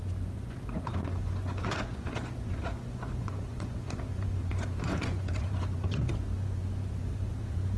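Light, scattered taps and clicks of a pencil and hand on paper, the clearest about 2 and 5 seconds in, over a low steady hum.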